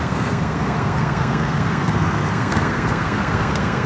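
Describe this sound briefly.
Steady engine-like hum over a continuous rushing background noise.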